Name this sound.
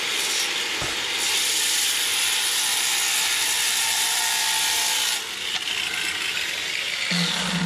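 circular saw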